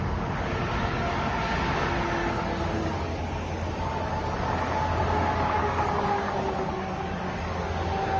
Sound effects > Vehicles
Sun Dec 21 2025 (11)
Truck passing by in highway